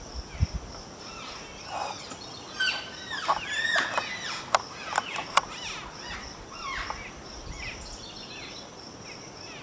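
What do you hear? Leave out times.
Wild birds chirping and singing, many short calls, several of them falling in pitch.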